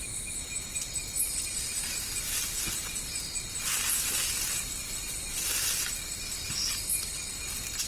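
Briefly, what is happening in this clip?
Night-time forest insects trilling steadily at several high pitches, a rapid pulsing chorus.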